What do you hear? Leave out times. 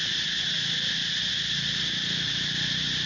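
A steady, high-pitched insect chorus drones without a break, a daytime tropical-forest background.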